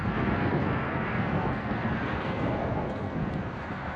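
Steady rushing noise of wind buffeting the microphone, heaviest in the low end.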